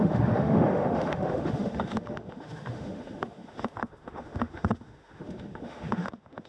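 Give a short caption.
Wind rushing over an action camera's microphone during a fast mountain-bike descent on a dirt trail, mixed with tyre noise and the bike rattling over bumps.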